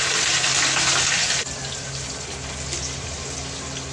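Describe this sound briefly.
Tofu cubes hitting hot oil in a wok.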